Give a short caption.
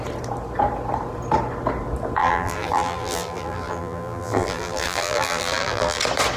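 Hardcover picture book being handled: a few soft taps and knocks.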